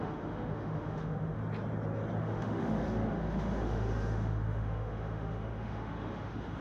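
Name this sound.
engine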